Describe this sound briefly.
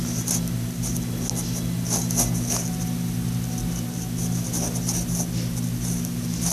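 Hands working slime close to the phone's microphone: scattered small clicks and crackles over a steady low hum. Three sharper clicks stand out.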